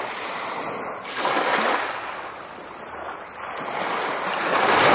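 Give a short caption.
Ocean waves breaking and sliding up a beach.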